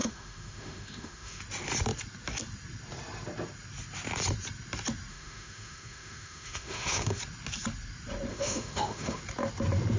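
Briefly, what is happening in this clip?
Pokémon trading cards being handled.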